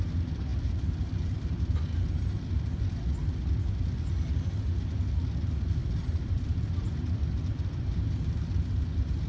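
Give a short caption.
Steady low rumble of engine and airflow noise heard inside the passenger cabin of an Airbus A380-800 descending on final approach.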